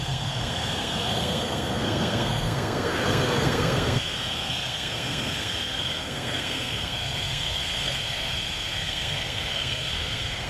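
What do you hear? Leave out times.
Rushing freefall wind over the camera's microphone, loud and steady.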